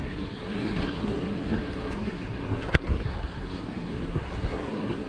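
Wind buffeting the microphone over waves washing against the rocks, with one sharp click about two and a half seconds in.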